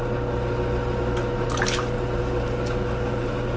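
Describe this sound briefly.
Cockatiels bathing in shallow water dishes: soft splashing and feather fluttering, with a few brief louder splashes, over a steady low hum.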